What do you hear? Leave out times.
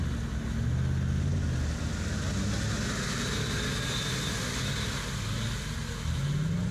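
Jeep Grand Cherokee engine revving up and down again and again as it is driven through mud.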